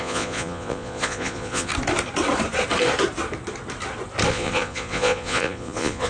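A dog panting in excitement, quick irregular breaths, with a brief pitched whine about two and a half seconds in.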